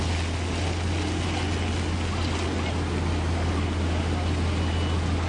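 Splash-pad fountain jets hissing as they spray onto wet pavement, over a steady low hum.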